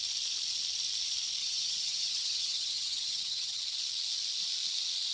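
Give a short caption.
Snake hissing, a steady high hiss held without pauses.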